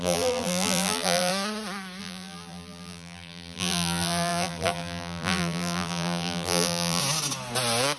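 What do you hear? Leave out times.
Motocross bike engine revving up and down in quick surges, its pitch rising and falling over and over.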